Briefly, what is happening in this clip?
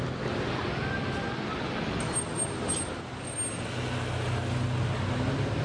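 Mansory Stallone's Ferrari 599 V12 running at low revs in slow traffic: a steady, deep engine note, with other traffic around it.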